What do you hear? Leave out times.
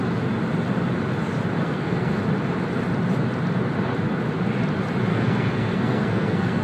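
Interior running noise of an E2-series Shinkansen travelling at speed.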